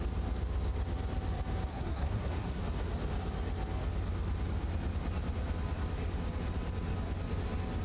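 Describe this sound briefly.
Diesel commuter-train locomotive's engine running with a loud, steady low drone as it pushes its train away from the platform.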